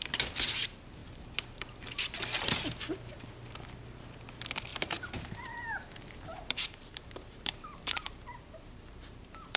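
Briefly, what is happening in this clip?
Four-week-old Shetland sheepdog puppies scuffling and wrestling, their paws and claws scrabbling and scratching in quick clusters.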